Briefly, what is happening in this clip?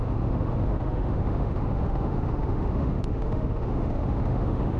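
Harley-Davidson Street Bob 114's Milwaukee-Eight 114 V-twin running at a steady cruise, a low even drone under loud wind rush on the camera microphone.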